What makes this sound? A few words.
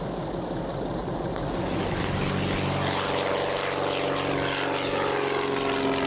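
airplane engine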